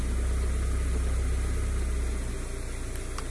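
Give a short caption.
Car engine idling with a steady low hum.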